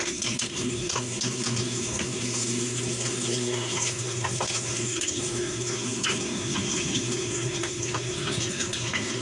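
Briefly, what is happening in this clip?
Pork belly slices deep-frying in hot oil in a wok: a steady sizzle broken by many sharp crackles and spattering pops of the oil, over a steady low hum.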